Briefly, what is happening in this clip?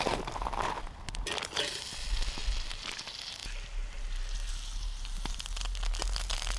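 Firewood crackling and popping in a campfire grill.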